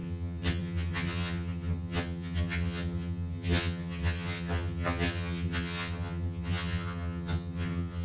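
Poker chips clicking together as they are handled at the table: sharp, irregular clacks, a few a second.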